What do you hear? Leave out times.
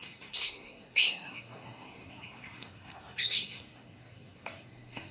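Young Javan myna calling.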